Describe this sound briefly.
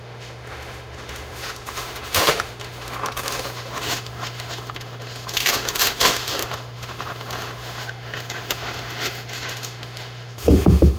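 Plastic packaging wrap crinkling and rustling in short bursts as a carbon-fibre air intake is unwrapped.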